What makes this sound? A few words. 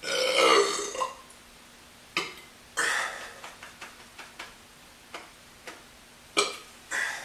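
burp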